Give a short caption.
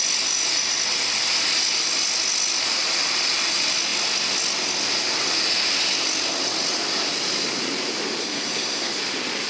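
Lockheed C-130 Hercules turboprop engines running as the aircraft taxis.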